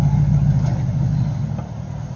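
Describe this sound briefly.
Pickup truck engine running with repeated surges of revving, about eight bursts of throttle rising and falling, as the truck works through deep mud.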